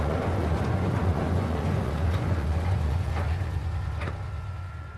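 Heavy, steady low rumble of a train running, fading away over the last second or two.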